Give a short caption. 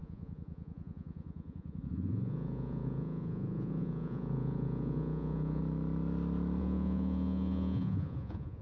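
Suzuki Marauder motorcycle engine idling with a low, even putter.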